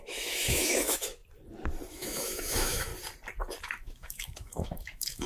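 Close-miked chewing of a mouthful of rice mixed with the innards scraped from a soy-sauce-marinated crab's shell, with many small wet clicks and smacks.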